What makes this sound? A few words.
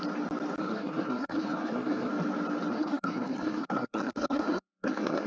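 background hum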